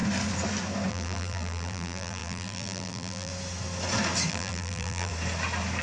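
Remote-control toy excavator running with a steady low electric-motor hum as its arm and bucket work, with a brief clatter of dirt dropping into a toy dump truck's bed about four seconds in.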